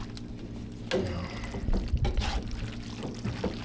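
A spoon stirring and tossing sauced spaghetti in a pot, with wet noodle sounds, a sharp knock of the spoon against the pot about a second in and a few dull knocks around two seconds in.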